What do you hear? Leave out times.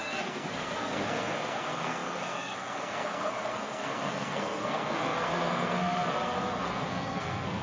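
Diesel engines of two semi tractors running hard at full throttle as they race down a drag strip, rising and falling in pitch through the gear changes.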